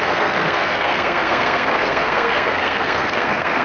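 Studio audience applauding, a steady even wash of clapping that holds at one level throughout.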